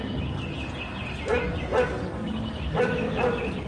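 A recorded dog barking in the ride's farm-scene soundtrack, five short barks that come mostly in pairs, over the steady low rumble of the boat ride.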